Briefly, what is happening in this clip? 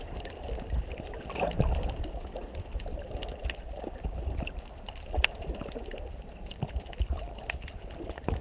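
Underwater ambience heard through a GoPro's waterproof housing: muffled, irregular water swirling and gurgling, with a few louder low surges.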